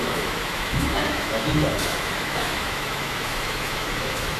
Ln., Sec., Xinyi Rd., Da’an Dist. - Exhibition arrangement
Exhibition arrangement, The original staff quarters, The scene turned into art exhibition space